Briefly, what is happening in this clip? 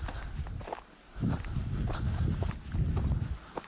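Footsteps of a person walking at a steady pace across dry, rutted ploughed-field soil, each step a short crunch. A low rumble comes and goes under the steps.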